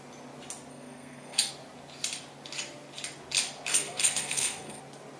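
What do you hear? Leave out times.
Light metallic clinks and clicks as the chrome and brass parts of a thermostatic mixer and its cartridge are handled.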